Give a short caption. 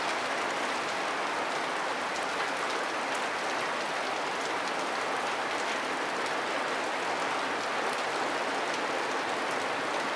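Steady rain falling on a sago-palm thatch roof: an even hiss dotted with fine drop ticks, unchanging throughout.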